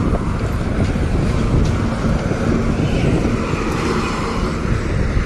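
A moving bus: steady engine and road rumble.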